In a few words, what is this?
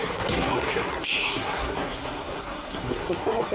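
table tennis ball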